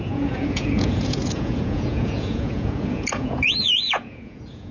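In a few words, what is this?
parrot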